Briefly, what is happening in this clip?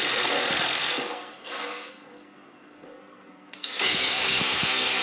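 Makita XTD15 18V subcompact brushless impact driver hammering as it bores through a wooden board with a spade bit.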